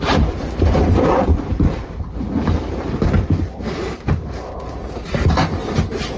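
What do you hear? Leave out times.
A Great Dane and a small brindle dog play-wrestling on an upholstered armchair: irregular scuffling and thumps of bodies and paws.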